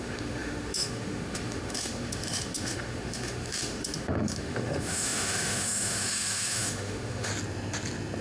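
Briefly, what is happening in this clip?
Spray hissing in several short bursts.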